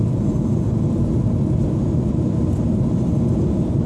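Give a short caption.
Steady low rumble of road and engine noise from a car driving along, heard from inside the moving car.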